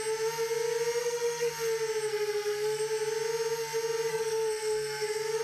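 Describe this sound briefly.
Small quadcopter's electric motors and propellers whining steadily, heard close up, the pitch drifting slightly up and down as it flies.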